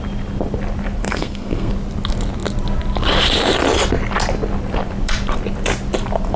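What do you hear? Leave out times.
A person chewing and biting chicken kosha, a thick Bengali chicken curry: a steady run of small wet clicks and crunches.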